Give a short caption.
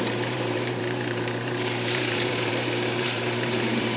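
Wood lathe running with a steady motor hum while a 1/8-inch beading tool scrapes into a spinning cocobolo blank, giving a continuous hissing cut.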